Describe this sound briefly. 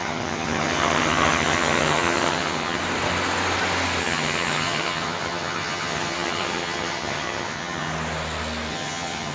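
Road traffic: motor vehicles passing on a street, the noise swelling and fading as each goes by.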